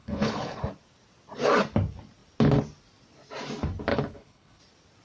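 Hollow plastic coin bank being handled and turned over: four short rubbing and scraping noises, with a sharper knock about two and a half seconds in.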